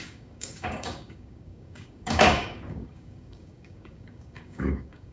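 Short bursts of rustling and crackling from foliage stems being handled and pushed into a moss wreath. The loudest comes about two seconds in, and a shorter, duller knock follows about four and a half seconds in.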